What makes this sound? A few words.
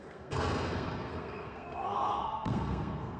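basketball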